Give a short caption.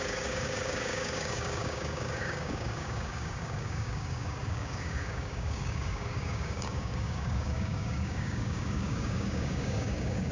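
Toyota Dyna truck engine running.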